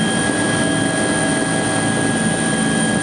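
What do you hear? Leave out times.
Helicopter cabin noise heard from inside the aircraft: a steady drone of engine and rotor with several steady high-pitched whines running through it, unchanging throughout.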